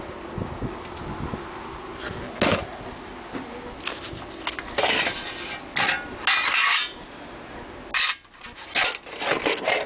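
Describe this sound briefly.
Irregular handling clatter: sharp knocks and clinks of metal and wood, with several longer rustling bursts, as an antique Willcox & Gibbs sewing machine, a stack of old papers and a wooden cover are moved about.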